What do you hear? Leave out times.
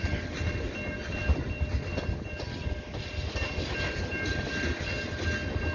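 Freight train of tank cars rolling past, steel wheels clacking over the rail joints over a continuous low rumble. A thin steady high tone rings throughout.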